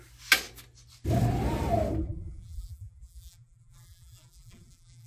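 A sharp click, then the laser cutter's gantry pushed by hand along its rails: a sliding, rolling rumble of about a second and a half that starts suddenly and fades out. Afterwards, faint brushing of a foam paintbrush along the oiled rail.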